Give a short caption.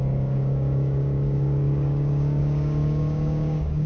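A motor vehicle's engine running steadily while driving, its pitch drifting slowly up and down with speed over a constant rumble.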